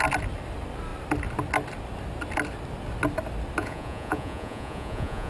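Painted buntings pecking and cracking seed on a wooden platform feeder: short, sharp clicks and taps at irregular intervals, about eight in all.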